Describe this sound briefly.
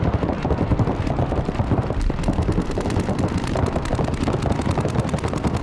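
Paintball markers firing fast streams of shots.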